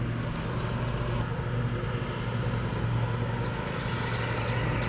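Steady low drone of a distant engine, with a few faint high chirps near the end.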